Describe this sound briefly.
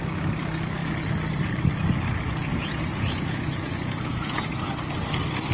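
Bicycle ridden along a concrete road: steady low rumble of tyres and wind on the handlebar-mounted microphone.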